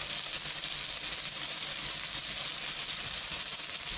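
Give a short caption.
Thai fish cakes sizzling as they shallow-fry in a non-stick frying pan.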